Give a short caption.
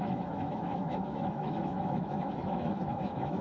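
Steady rain falling on a wooden deck: an even wash of many small drop hits, dull rather than hissy, with most of its weight in the low and middle range.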